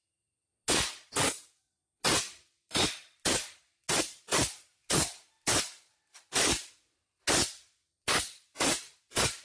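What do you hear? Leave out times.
Compressed-air blow gun fired in many short blasts, blowing built-up dirt out of the opened embroidery machine's mechanism.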